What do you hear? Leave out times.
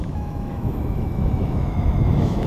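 Wind rushing over the microphone of a paraglider pilot's camera in low flight.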